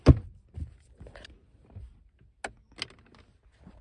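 A car's plastic centre console lid shut with a sharp clack about a third of a second in, followed by several lighter knocks and clicks of handling in the cabin.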